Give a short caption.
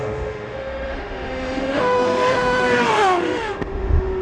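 Honda superstock racing motorcycle's engine at speed, picked up by its onboard camera. It holds steady revs, rises slightly.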